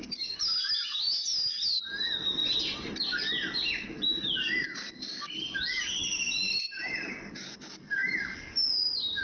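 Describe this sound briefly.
Many birds chirping and twittering, with quick overlapping rising and falling calls over a soft background hiss, cut off abruptly for a moment several times.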